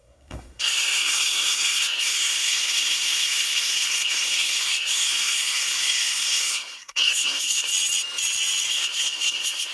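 Angle grinder with an abrasive disc grinding a lumpy aluminum weld build-up flat on a cast aluminum bearing retainer. It runs steadily with a high whine, starting about half a second in. There is a short break about six and a half seconds in, then a second run that cuts off near the end.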